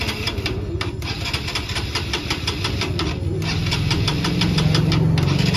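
Honda CB Shine 125's single-cylinder four-stroke engine being cranked on its electric starter, a rapid even clatter with a couple of short breaks, without catching. It is a cold morning start without choke that won't fire.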